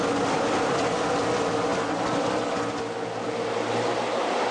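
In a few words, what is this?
race cars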